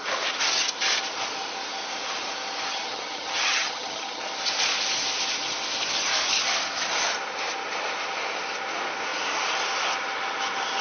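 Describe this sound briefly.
Fire hose spraying water onto a burning car, a harsh rushing hiss that surges and eases, with a faint steady tone underneath.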